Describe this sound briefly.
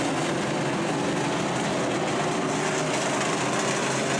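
Dirt-track racing trucks running laps together, their engines blending into a loud, steady drone with no sharp revving.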